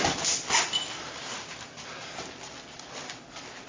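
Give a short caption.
Light-contact kung fu sparring: irregular thuds, slaps and scuffs of feet stepping and shuffling on the studio mats and of hands striking and blocking.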